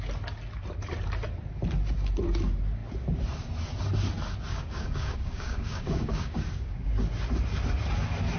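Wet sponge being rubbed back and forth over a leather boot sole, a faint scrubbing, to soak the leather so hobnails can be driven in. A light knock about two and a half seconds in.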